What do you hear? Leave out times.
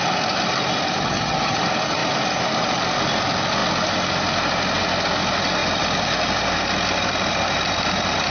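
Massey Ferguson 245 DI tractor's three-cylinder diesel engine running steadily under load while pulling a rotavator through the soil.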